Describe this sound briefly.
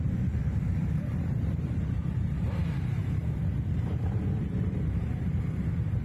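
A column of many motorcycles riding slowly past at close range, their engines blending into a steady, deep engine sound.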